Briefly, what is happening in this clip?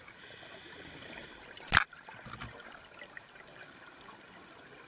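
Underwater scuba dive sound.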